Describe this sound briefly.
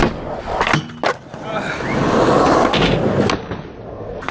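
Skateboard wheels rolling on concrete, the rolling noise swelling and fading over several runs, broken by about a dozen sharp pops and clacks of the board's tail and landings.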